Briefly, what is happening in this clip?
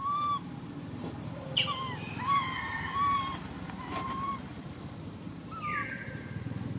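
Infant macaque giving a long string of short, arched coo calls, a plaintive whimpering with pauses between runs.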